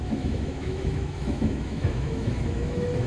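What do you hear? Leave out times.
Running sound inside a Joshin Line electric train car.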